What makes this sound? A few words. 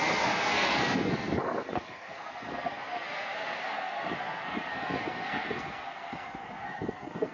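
train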